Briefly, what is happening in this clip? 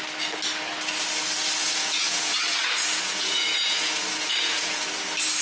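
Oil and vegetables sizzling on a hot stainless-steel teppanyaki griddle, with frequent clicks and scrapes of a metal spatula and fork against the plate.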